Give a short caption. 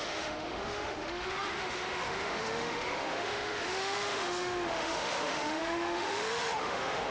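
Several drift cars sliding in tandem, a Formula Drift Pro 2 car ahead of Nissan 350Zs. Their engines rev up and down over and over, and the tyres squeal as the cars slide.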